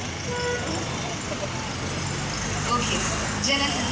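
Low, steady rumble of a motor vehicle engine, growing stronger in the second half, over faint scattered voices of an outdoor crowd.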